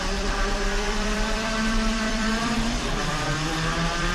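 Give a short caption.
Suzuki Swift Sport's four-cylinder race engine at a race start.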